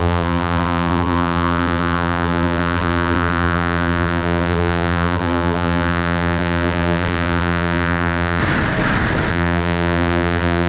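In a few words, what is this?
motorcycle engine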